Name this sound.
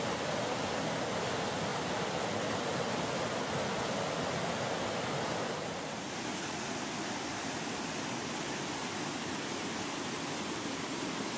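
waterfall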